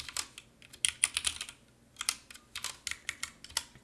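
Computer keyboard being typed on: several quick bursts of keystrokes with short pauses between them, typing out a line of code.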